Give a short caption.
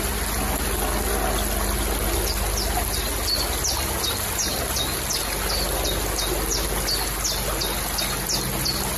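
Water running and trickling steadily, like a small stream or outflow at a lake.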